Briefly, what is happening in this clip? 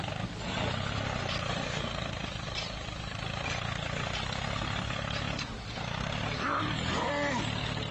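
Heavy vehicle engine running steadily.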